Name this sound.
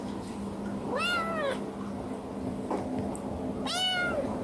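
cat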